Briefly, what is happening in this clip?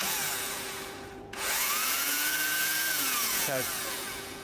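AEG cordless drill, mounted in a homemade drill press and run off a 24 V transformer, switched to reverse.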